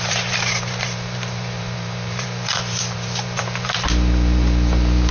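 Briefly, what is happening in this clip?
Scattered light clicks and rustles of someone handling a bottle and a slip of paper.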